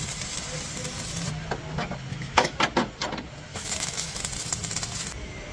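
Metalwork on a truck chassis: a steady crackling hiss, broken about a second in by a string of sharp taps, then hissing again until about five seconds in.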